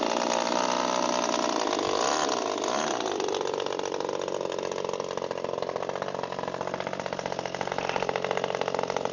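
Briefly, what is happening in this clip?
VVRC 20cc gasoline twin engine of a large RC model plane running in a pre-flight run-up, its revs dipping and rising several times and climbing higher.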